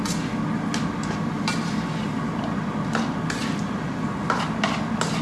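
Spoon scraping and knocking against a non-stick wok while rice is stirred and mixed, in short irregular strokes, over a steady low hum.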